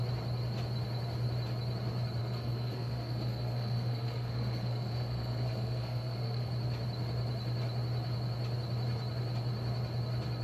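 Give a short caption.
1957 Blackstone 350 automatic washer running steadily with its stainless basket spinning: a steady low hum with a faint high whine above it.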